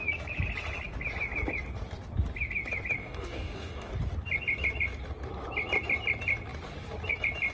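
A songbird singing short phrases of four or five quick chirps, repeated every second or so, over a low rumble. There is a single sharp click near the end.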